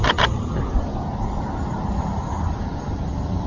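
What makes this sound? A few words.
camera shutter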